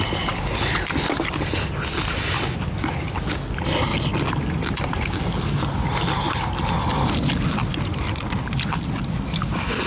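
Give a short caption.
Several people eating spicy steamed monkfish with bean sprouts: chewing and biting, mixed with many short clicks of chopsticks and a spoon against bowls.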